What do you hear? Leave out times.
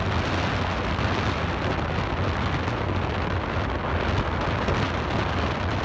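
Beehive Geyser in full eruption: a loud, steady rushing hiss of water and steam jetting from its cone, with a low rumble beneath.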